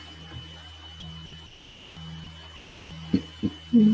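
Electric fan running with a low steady hum and a faint high whine, quiet in the room. Two short soft knocks come near the end.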